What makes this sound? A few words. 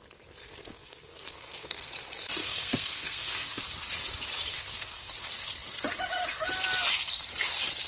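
deep frying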